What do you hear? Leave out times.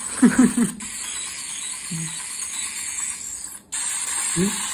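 Lenovo ThinkPad laptop's speakers putting out a harsh, scream-like hissing glitch noise that cuts in and out abruptly several times. It is an audio-output fault while the machine hangs under full CPU and disk load, not a fan or drive noise: muting the sound makes it go away.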